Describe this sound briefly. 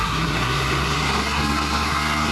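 Kubota M6040SU tractor's four-cylinder diesel engine running under load while it drags a rotary tiller through wet paddy mud.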